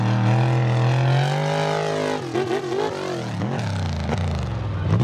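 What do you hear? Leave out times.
Mud Stick mega truck's engine revving up and down over and over.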